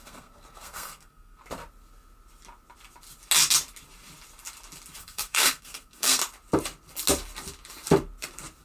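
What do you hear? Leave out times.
Plastic wrapping being torn and peeled off a small boxed device by hand.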